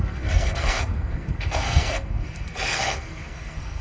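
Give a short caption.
Chain file rasping across the cutters of a chainsaw mill's hyperskip chain, sharpening it by hand.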